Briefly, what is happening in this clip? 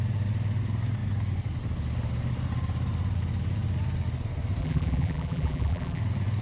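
ATV engine running steadily at low speed while crawling along a trail, a low, even drone.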